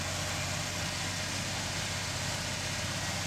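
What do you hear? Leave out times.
Komatsu D31E-20 crawler dozer's diesel engine running steadily.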